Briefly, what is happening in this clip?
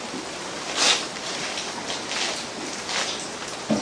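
Metal engine parts and hand tools clinking and clattering on a steel workbench as an engine is reassembled by hand: scattered single knocks.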